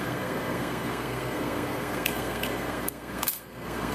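Small steel scissors snipping excess cotton stuffing, a few soft clicks a little over two seconds in, then a sharp metallic clack near the end as the scissors are set down on a wooden bench, over a steady room hum.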